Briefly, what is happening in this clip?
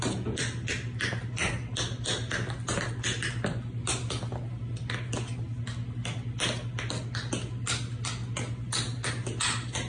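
Metal taps on patent-leather tap shoes striking a hard tiled floor: quick, uneven runs of sharp clicks, some louder accented strikes among them, over a steady low hum.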